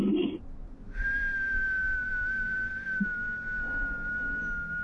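A person whistling one long, steady high note that wavers slightly in pitch, starting about a second in, after a short loud sound at the very start.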